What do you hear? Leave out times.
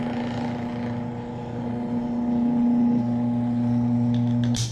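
Electric stand-fan motor with its blade removed, switched on with a newly wired capacitor: after a click it starts running straight away with a steady electrical hum and whir.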